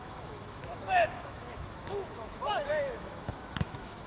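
Footballers' shouts across the pitch: one loud call about a second in and a few overlapping shorter calls around three seconds, with a single sharp thud of the ball being kicked near the end.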